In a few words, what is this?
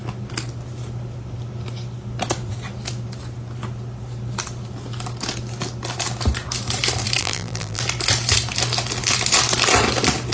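card pack wrapper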